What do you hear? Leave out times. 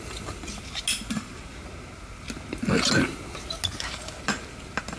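Scattered light clicks and clinks of small metal and plastic parts as a motorcycle's HS1 headlight bulb is freed from its retaining prongs and taken out of the headlight socket.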